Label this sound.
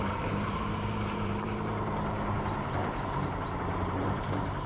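vehicle engine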